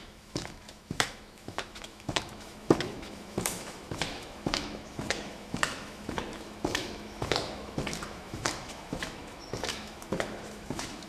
Hansen House, Jerusalem, Israel - Footsteps in Hansen House Interior
Recording of walking inside Hansen House, a former Hansen disease (Leprosy) hospital, today an arts and media center (Bezalel, Maamuta).
Uploaded by Josef Sprinzak